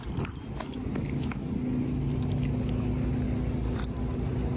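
Clicks and rattles in the first second and a half, over a steady low mechanical hum that carries on through the rest.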